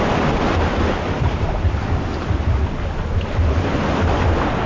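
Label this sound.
waves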